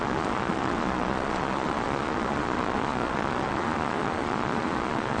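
Steady rushing of a flowing river, an even noise that does not change, with a few faint ticks.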